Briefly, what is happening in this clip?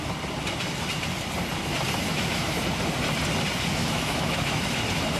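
Diesel-electric locomotive hauling a passenger train past at speed: a steady low engine note under the noise of wheels on rail.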